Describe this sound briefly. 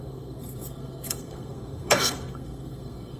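A metal fork and ladle clink against a stainless steel pot of simmering beef broth as chunks of beef are lifted and prodded to test how tender they are.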